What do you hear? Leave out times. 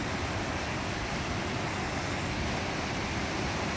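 River in flood rushing through rapids: loud, steady whitewater noise with no break.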